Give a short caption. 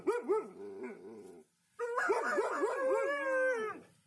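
Alaskan malamutes 'talking': long, wavering howls that slide up and down in pitch, in about five bouts with short pauses between.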